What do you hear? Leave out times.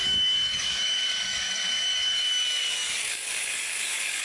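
Oscillating multi-tool cutting into a soft stone block.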